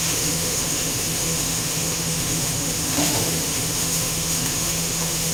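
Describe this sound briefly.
Battered zucchini flowers deep-frying in hot oil: a steady sizzle.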